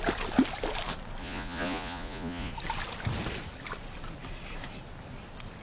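Water splashing and sloshing as a hooked trout thrashes at the surface and is scooped into a landing net, the splashes dying away about five seconds in.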